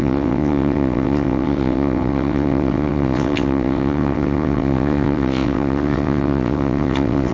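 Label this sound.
quad bike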